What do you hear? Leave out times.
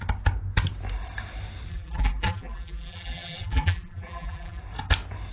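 Cold Steel Pocket Bushman folding knife working wood.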